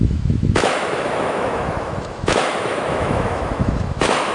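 Shotgun fired three times, about a second and three-quarters apart. Each shot is a sharp crack with a long fading tail.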